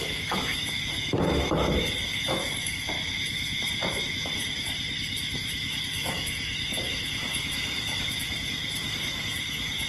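Crickets chirring steadily at night in two high, even bands, with soft scattered knocks and rustles of elephants feeding on grass. About a second in, a loud, low, short sound comes twice in quick succession.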